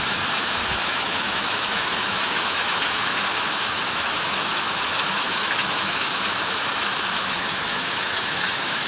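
Heavy tropical downpour: a steady, dense hiss of rain pouring down without let-up.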